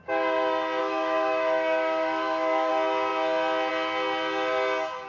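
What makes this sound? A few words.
train horn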